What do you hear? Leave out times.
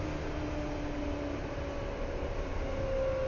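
Seibu 2000 series electric train running, heard from inside the car above the line breaker. Several tones of traction-motor whine glide slowly downward over a steady rumble, as when the train slows.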